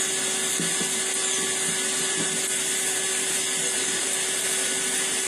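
Steady hum and hiss of a small motor running, with one faint constant tone; a light tap just under a second in.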